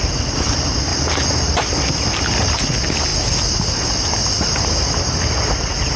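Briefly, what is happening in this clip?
Footsteps on a dry dirt trail.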